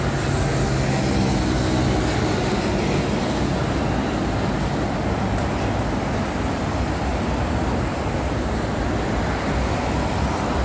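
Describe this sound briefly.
Steady multi-lane expressway traffic: cars, vans and lorries passing at speed with engine rumble and tyre noise.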